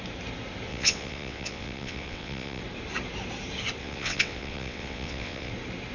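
A few short, sharp metallic clicks as the pommel end of a metal lightsaber hilt is unscrewed and the chassis is slid out of it. The two loudest clicks come about half a second in and about four seconds in.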